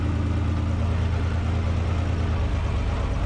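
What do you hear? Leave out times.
UTB 445 tractor's four-cylinder diesel engine idling steadily.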